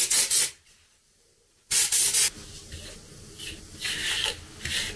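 A hair-product spray hissing at the hair roots in short puffs, three quick puffs about a tenth of a second in and three more about two seconds in. After that comes a faint rustle of hair being worked through with a brush.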